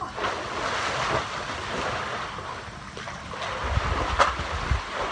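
Pool water sloshing and lapping in an above-ground pool, with wind rumbling on the microphone and a single sharp knock about four seconds in.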